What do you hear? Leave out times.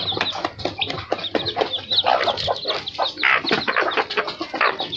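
Ten-day-old desi chicks peeping constantly in rapid high chirps.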